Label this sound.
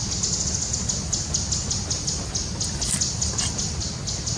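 food chopping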